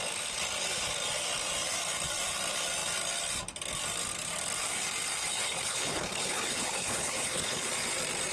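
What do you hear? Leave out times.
Evinrude E-TEC outboard motor running hard, its propeller churning the water into a steady rushing wash.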